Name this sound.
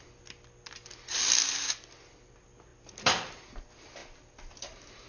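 impact driver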